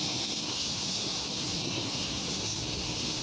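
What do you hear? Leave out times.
Outdoor riverside ambience: an insect chorus makes a high, buzzing hiss that swells and fades in long waves.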